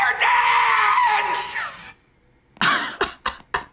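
A man's drawn-out scream from a TV episode, fading out about two seconds in. After a short silence come short bursts of laughter.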